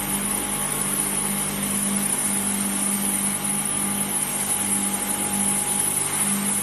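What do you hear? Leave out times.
Steady machinery noise of a vacuum-process (V-process) molding line in a foundry: a low hum that swells and fades unevenly, with a thin, steady high whine above it.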